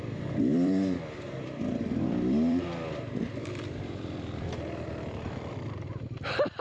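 Two-stroke Beta X-Trainer 300 dirt bike engine revving, its pitch rising and falling twice, then running on steadily. Near the end come a few quick sharp revs, and the engine drops back to a quieter idle.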